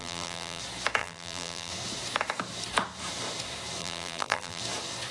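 Kitchen knife cutting peeled potatoes into chunks on a wooden cutting board: a sharp knock each time the blade strikes the board, about five times at uneven intervals.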